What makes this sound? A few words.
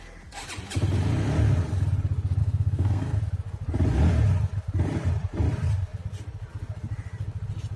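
motorcycle engine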